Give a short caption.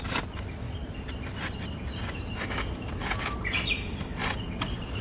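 Outdoor ambience with birds chirping, over scattered scratches and sharp scrapes from the tip of a sheathed sword dragged through gravelly dirt.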